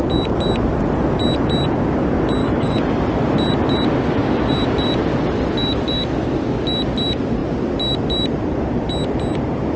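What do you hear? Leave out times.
DJI Mini 2 remote controller giving its return-to-home and landing alert.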